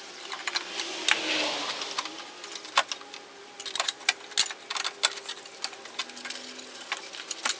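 Hand tools clinking and clicking against metal engine parts while working on fasteners: many sharp, irregular clicks, with a few soft rustling swells between them.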